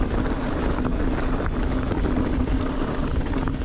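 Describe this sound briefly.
Full-suspension mountain bike on Maxxis Forekaster 29x2.20 tyres descending a rough, rocky trail: constant rattling and clattering of tyres and bike over stones, mixed with wind on the helmet-camera mic. A steady hum runs underneath.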